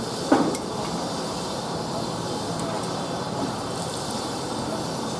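Oil sizzling steadily under a bean-filled flatbread frying on a large iron griddle. A brief louder sound cuts in about half a second in.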